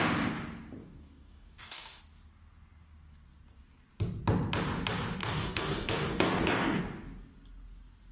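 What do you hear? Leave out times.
Small hammer striking, tacking small wooden squares down onto an MDF board.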